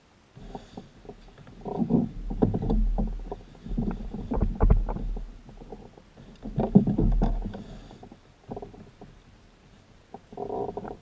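Low rumbling and irregular knocks on a plastic Hobie kayak hull, with water sloshing, picked up through the boat-mounted camera as the angler shifts while fighting a hooked trout. It starts about half a second in and comes in uneven swells.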